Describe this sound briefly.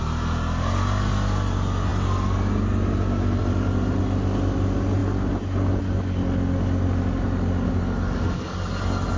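CFMOTO CForce 850XC ATV engine, a V-twin, running under load as the quad crawls through deep snow on Camoplast Traxion tracks, its pitch rising and falling with the throttle.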